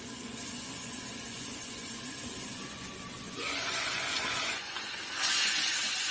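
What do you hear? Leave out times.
Chicken pieces frying in hot oil in a pan, sizzling steadily while being stirred and turned with a wooden spatula.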